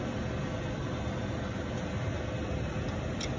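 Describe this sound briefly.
Steady mechanical hum and hiss of a powered-up automatic box wrapping machine standing idle, with a couple of faint clicks.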